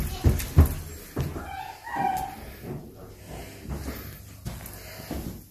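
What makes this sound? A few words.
footsteps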